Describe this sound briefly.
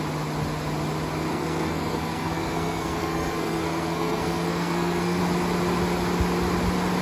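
Twin brushless electric radiator cooling fans from a 2014-and-newer GM pickup, run on a PWM signal, blowing a steady rush of air with a motor hum that rises slowly in pitch and grows louder as the fans speed up.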